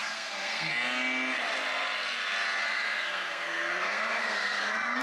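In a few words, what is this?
snowmobile engine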